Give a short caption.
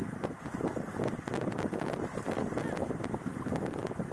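Wind buffeting the microphone, a steady rough rumble, with water sloshing and splashing as a man washes his face with water from the pool during ablution.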